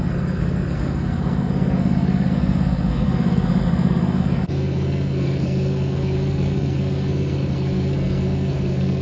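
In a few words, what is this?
car engine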